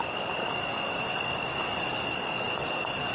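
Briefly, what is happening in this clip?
Crickets trilling faintly in one steady, high, unbroken tone, with a few small clicks scattered through.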